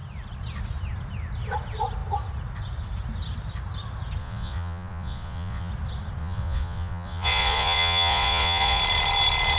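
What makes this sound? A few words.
alarm clock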